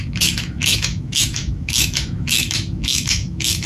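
Quarter-inch ratchet clicking steadily, about three clicks a second, as it screws the firing pin into a muzzleloader bolt.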